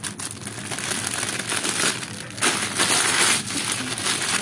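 A clear plastic packet crinkling as it is handled, louder for about a second roughly two and a half seconds in.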